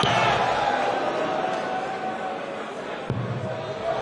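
Steel-tip darts striking a Winmau bristle dartboard: a light thud just after the start and a sharper, louder one about three seconds later. Under them runs a low, fading crowd murmur.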